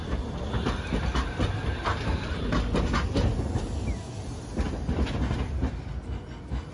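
Hiroden 800-series streetcar running close by on street track: a low rumble of wheels and motors with a series of sharp clacks as the wheels cross rail joints and points. It is loudest about two and a half seconds in.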